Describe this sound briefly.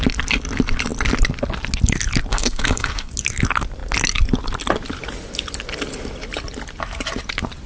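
Close-miked chewing of olbanggae-muk, a chewy, springy Korean water chestnut starch jelly: a dense run of wet, sticky mouth clicks and squelches.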